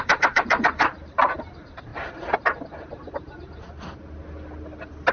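Small hammer tapping a wooden mitred bridle joint home: a quick run of about nine light taps in the first second, a few scattered taps after, then another quick run near the end.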